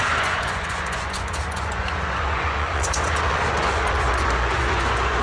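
Wind buffeting the microphone: a low rumble that builds through the second half, over a steady hiss.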